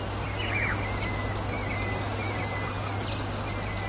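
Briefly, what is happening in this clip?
Wild birds calling.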